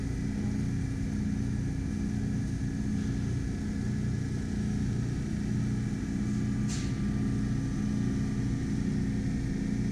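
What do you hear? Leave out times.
Carter Day fractionating aspirator running.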